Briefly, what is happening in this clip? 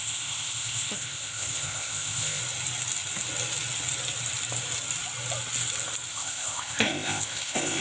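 Yardlong beans (sitaw) sautéing in a frying pan, making a steady sizzling hiss.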